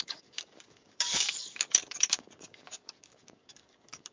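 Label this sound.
lumber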